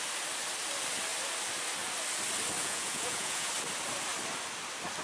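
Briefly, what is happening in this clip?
Ocean surf breaking and washing up the beach in a steady loud rush, with wind buffeting the microphone.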